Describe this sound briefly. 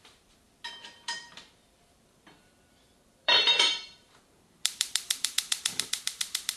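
Kitchen utensils handled: two ringing clinks of ceramic or glass, a brief loud whoosh.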